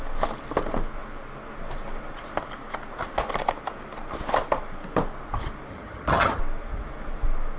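Hands unwrapping a trading-card box: paper and plastic packaging rustling and crinkling, with irregular clicks and taps as the encased card is slid out, and a longer, louder rustle about five and a half seconds in.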